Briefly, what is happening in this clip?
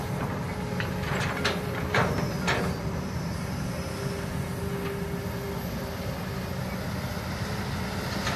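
Hitachi and Kobelco hydraulic excavators digging: diesel engines running under load with a steady whine over the rumble, and scattered sharp clanks and knocks from the buckets and machines.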